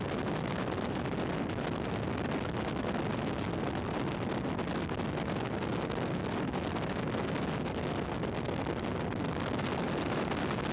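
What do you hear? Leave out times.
Steady rush of wind and road noise from a car driving along a highway, with wind buffeting the microphone.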